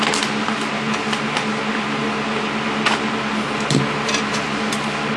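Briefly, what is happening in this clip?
Thin glass fluorescent backlight tube from a laptop LCD being bent until it snaps, heard as a few sharp clicks and cracks.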